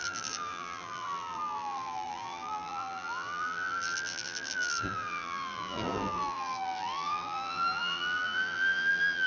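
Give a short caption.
Ambulance siren on a slow wail.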